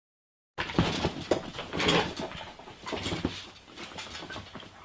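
About a second of silence, then a person sniffing and snuffling at a bowl of hot-sauce-coated chicken wings close to the microphone, in a run of short nasal and throat sounds. The chili fumes are getting up his nose.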